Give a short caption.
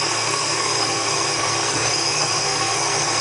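KitchenAid Artisan stand mixer's motor running with its wire whip mixing flour into cake batter.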